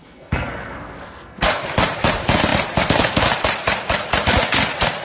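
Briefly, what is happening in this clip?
Rapid, close gunfire.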